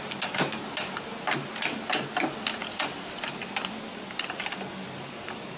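Irregular sharp metallic clicks from a small Chinese benchtop lathe's carriage apron as its levers and handwheel are worked by hand. The clicks come thick and loud for about three seconds, then thin out to a few faint ones.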